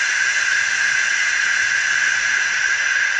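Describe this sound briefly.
ESU LokSound V5 nano sound decoder in an N gauge Dapol HST power car playing a Paxman Valenta engine recording through a tiny 9 x 25 mm sugar-cube speaker: a steady, high-pitched screaming run with a hissy edge.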